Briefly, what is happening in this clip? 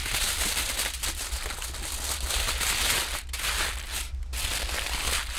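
Aluminium foil crinkling and crackling as hands fold and crimp it into a parcel around a whole trout.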